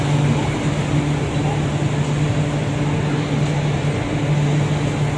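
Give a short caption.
Road traffic on a busy city street: a steady engine hum from passing cars and motorbikes under a wash of traffic noise.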